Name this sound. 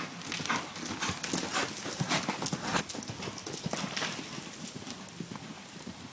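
horse hooves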